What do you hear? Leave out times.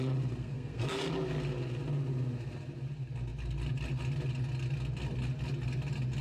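Car engines running steadily, with cars driving past.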